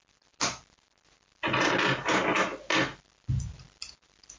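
Plastic K'nex connectors and rods being handled and snapped together. There is a sharp click about half a second in, a stretch of rattling clicks in the middle, a dull knock, and a few lighter clicks near the end.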